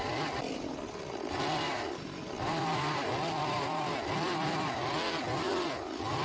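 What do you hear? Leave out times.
Stihl two-stroke chainsaw running under the throttle as it carves into a wooden log, its pitch rising and falling with the cuts and easing off briefly a few times.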